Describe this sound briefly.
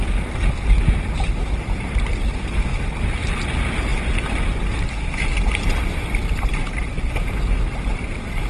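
Choppy water sloshing and lapping against a sea kayak's hull as it is paddled, with the paddle blades dipping in, over low wind rumble on the microphone. A few sharper splashes or knocks stand out.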